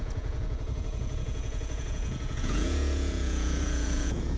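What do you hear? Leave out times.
Sport motorcycle engine under way with heavy wind noise on the microphone.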